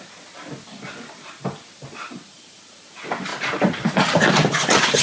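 Wheaten Terrier puppy playing wildly: a few soft thumps, then from about three seconds in a fast run of breathy panting and scuffling.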